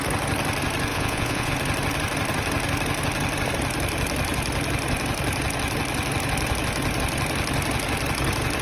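Mini Cooper's four-cylinder Valvetronic petrol engine idling roughly, running on three cylinders with a one-cylinder misfire.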